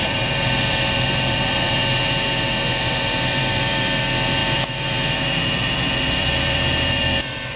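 A steady mechanical drone with a high whine over it, like a heavy engine or pump running. It drops away sharply shortly before the end.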